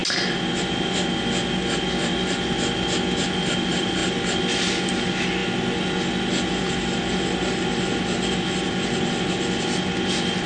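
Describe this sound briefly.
Fountain pen with a broad Schmidt nib writing on paper: faint scratching strokes as lines and words are written.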